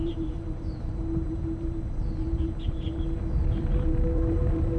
水防道路五段, Zhubei City - wind and Iron railings
On the bank, wind, Iron railings, sound of birds
Zoom H2n MS+XY